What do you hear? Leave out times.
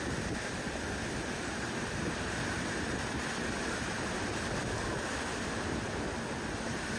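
Ocean surf breaking and washing up a sandy beach, a steady rush of noise. Wind gusts buffet the microphone.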